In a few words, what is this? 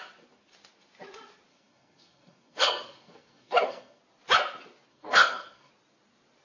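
puppy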